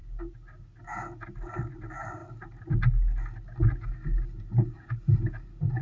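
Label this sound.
sailboat hull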